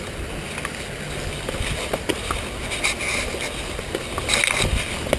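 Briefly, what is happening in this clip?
Wind rumbling on the microphone.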